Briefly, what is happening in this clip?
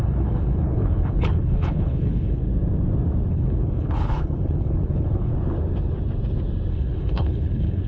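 Steady low rumble of a motorcycle ride: engine and road noise at an even level, with a few faint clicks.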